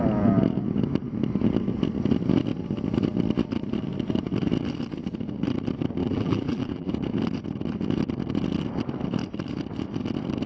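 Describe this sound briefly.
Motor vehicle engine running steadily with road noise.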